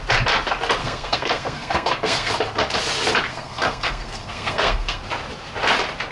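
Pen writing on paper and sheets of paper being handled at a desk as documents are signed: short, irregular scratching and rustling strokes, with a sharper one about four and a half seconds in.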